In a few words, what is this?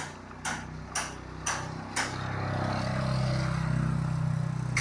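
motorcycle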